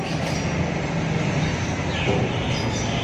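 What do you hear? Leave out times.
An old car's engine idling through a newly fitted aftermarket racing muffler: a steady low exhaust rumble.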